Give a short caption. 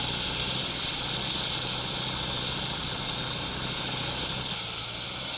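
Walk-behind pavement saw running steadily: an engine hum underneath a strong hiss from the wet blade cutting through the road surface.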